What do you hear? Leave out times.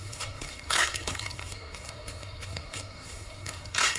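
A tarot deck being shuffled by hand: a run of light card flicks and clicks over a low steady hum.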